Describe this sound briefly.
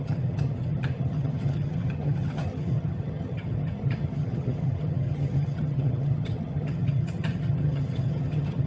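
Small irregular clicks and ticks of a precision screwdriver backing out tiny screws from a RED Epic-X camera body and the screws being handled, over a steady low hum.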